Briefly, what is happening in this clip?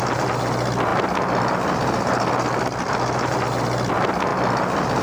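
Mitsubishi 4D31 four-cylinder diesel of a heavily loaded small cargo boat running steadily under way, a constant low hum under the rushing of the bow wave and spray breaking along the hull.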